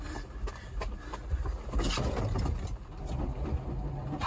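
GMC S15 pickup rolling as it is push-started in the rain, with a low rumble, irregular knocks and clunks as the driver jumps in, and a strong knock about two seconds in. Near the end the rumble grows as the clutch is popped and the engine is turned over to bump-start it.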